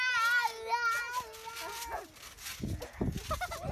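A child's long wordless vocal sound, held for about two seconds with a wobbling, shaky pitch. Low thumps follow near the end, from bouncing on the trampoline with the phone.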